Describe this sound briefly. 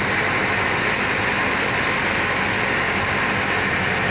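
Boat engine running with a steady low hum under a constant rush of noise, heard from on board at sea.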